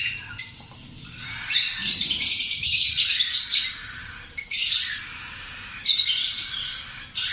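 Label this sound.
parrot chick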